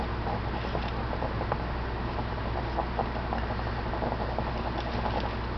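Fine paintbrush working paint onto a canvas, making many small scratchy ticks, over the steady low hum of an electric fan.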